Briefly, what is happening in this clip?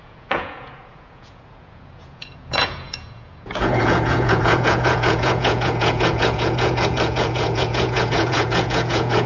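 A few knocks and clinks of parts being set on the table.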